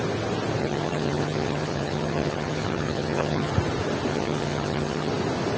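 Steady rushing of a waterfall and rocky stream, an even hiss with no breaks.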